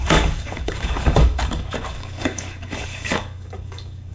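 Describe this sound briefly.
Plastic wrap being torn and crinkled off a sealed cardboard trading-card box, with irregular knocks and clicks as the box is handled.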